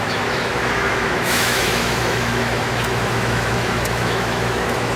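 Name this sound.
vehicle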